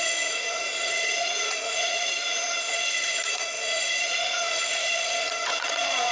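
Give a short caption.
A steady whine of several high tones.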